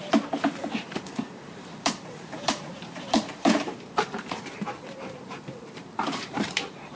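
Belgian Malinois jumping up against a tree trunk: scattered scratches and knocks of its paws and claws on the bark, with faint whines.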